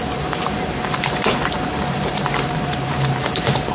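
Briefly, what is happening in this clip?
Close-miked chewing and crunching of food.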